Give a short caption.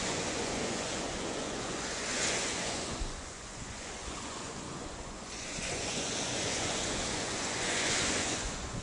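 Sea waves breaking and washing up on a sandy beach, the surf swelling and easing several times, with wind rumbling on the microphone.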